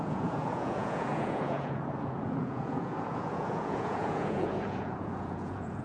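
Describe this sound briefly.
Wind buffeting the microphone in two long gusts over a steady low rumble.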